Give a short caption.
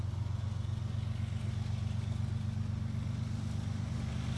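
Norfolk Southern diesel freight locomotive sounding its air horn for a grade crossing.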